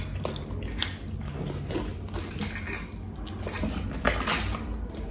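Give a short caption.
A man biting into a whole roast beggar's chicken held in both hands, tearing at it with his teeth and chewing, with irregular short clicks and smacks of mouth and meat.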